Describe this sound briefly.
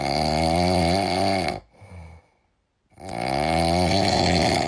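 A sleeping pet snoring loudly.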